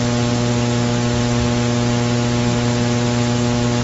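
Steady electrical mains hum, a low drone with a ladder of fainter higher tones above it, over a faint hiss.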